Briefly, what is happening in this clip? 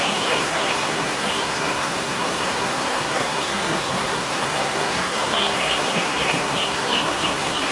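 A steady, even hiss.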